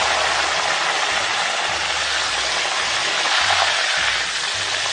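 Raw banana slices deep-frying in hot oil: a loud, dense sizzle and crackle, kicked up by salted turmeric water being added to the oil. It eases slightly near the end.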